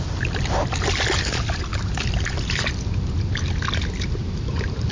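Lake water splashing and sloshing in irregular bursts as a freshly caught channel catfish is rinsed off by hand at the water's edge.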